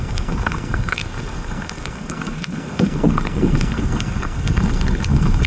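Wind buffeting the camera microphone with a low rumble that eases briefly around the middle, with irregular sharp ticks of raindrops striking the camera housing, the loudest two near the middle and near the end.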